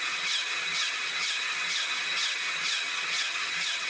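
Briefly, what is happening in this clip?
Powered grease gun running steadily, pumping grease through a fitting into a brake caliper's hose port to force a seized piston out of its bore.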